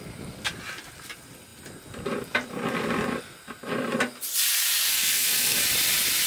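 Metal tongs clicking and scraping in a foil tray of roast lamb. About four seconds in, a piece of lamb goes into a hot frying pan on a portable gas stove and starts to sizzle loudly and steadily.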